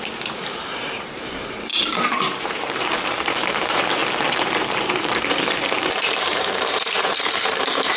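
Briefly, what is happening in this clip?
Cream sauce with spinach and cherry tomatoes sizzling and bubbling in a frying pan.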